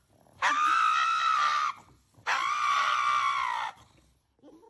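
Pug screaming while having its nails clipped: two long, high-pitched screams with a short pause between them.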